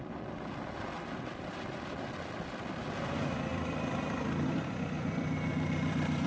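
Die Moto biodiesel motorcycle's 2.0-litre BMW four-cylinder turbodiesel engine running, its low steady hum growing louder as the bike draws near.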